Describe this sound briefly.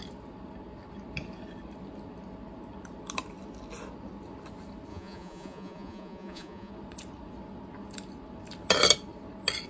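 A metal fork clinking and scraping on a plate of ramen noodles in sharp, scattered taps, some in quick clusters, with chewing of noodles in between.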